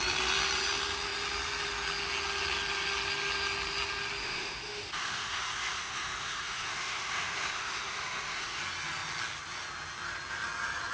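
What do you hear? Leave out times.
Electric hand grinders grinding a cast-iron engine block: a steady motor whine with the abrasive scraping the metal.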